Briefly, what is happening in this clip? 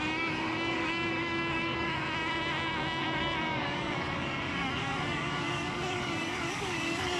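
Radio-controlled race boat engines running at speed with a high, buzzing tone.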